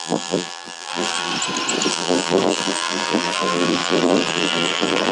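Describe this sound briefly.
RC scale rock crawler working over sandstone.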